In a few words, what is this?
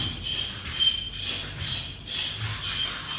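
staff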